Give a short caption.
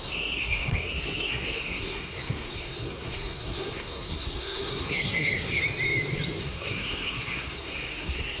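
Outdoor ambience with small birds chirping and singing on and off, and a couple of sharp knocks.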